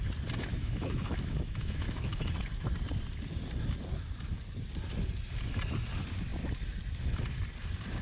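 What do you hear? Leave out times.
Wind buffeting the microphone of a camera on a mountain bike riding fast down a dirt and gravel trail, with tyre rumble and the knocks and rattles of the bike over bumps.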